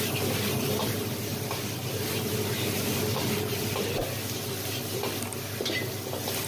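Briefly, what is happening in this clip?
Vegetables sizzling in a wok over a gas wok burner as they are stir-fried with a metal ladle, which scrapes and clacks against the wok again and again.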